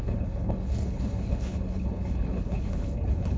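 Steady low rumble and hum inside a car, with faint small clicks of someone chewing food.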